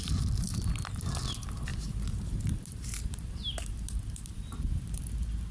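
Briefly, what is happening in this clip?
Coarse salt being sprinkled over whole fish lying on large leaves, the grains ticking and pattering in scattered clicks, while small birds give short, falling chirps now and then. A low rumble runs underneath.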